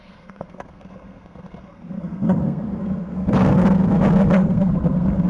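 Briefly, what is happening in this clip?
Thunder.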